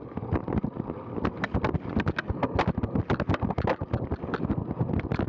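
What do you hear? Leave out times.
Wind buffeting a bike-mounted action camera's microphone as a cyclocross bike is ridden over bumpy grass. Constant rattling and sharp knocks come from the bike and camera mount jolting over the ground.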